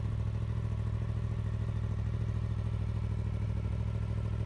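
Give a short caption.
Yamaha MT-10's 998 cc crossplane inline-four idling steadily, its exhaust running through a de-cat link pipe.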